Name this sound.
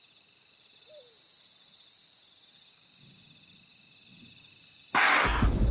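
thunder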